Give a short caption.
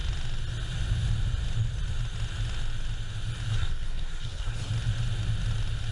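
Car driving steadily along a paved road.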